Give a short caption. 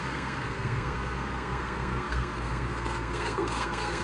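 Metal spoon stirring thick chocolate pudding in a stainless steel pot, with scattered clinks and scrapes against the pot over a steady hiss and low hum.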